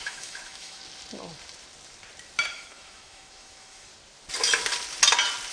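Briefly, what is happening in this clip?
Sliced onions sizzling gently in oil in a stainless steel pot while a spatula scrapes and knocks against the pot as they are stirred; the onions are being browned over low heat.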